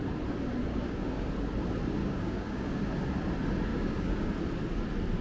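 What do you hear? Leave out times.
Steady low rumble and hiss of building ventilation, even throughout with no distinct events.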